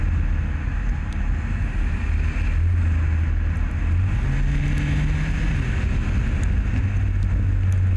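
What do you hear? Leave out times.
Road driving noise picked up by a camera mounted low outside a moving vehicle: a loud, steady low rumble of wind and tyres on asphalt.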